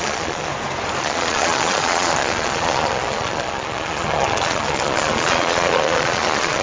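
Small waves washing and splashing against rocky breakwater boulders, swelling and easing, with wind buffeting the microphone.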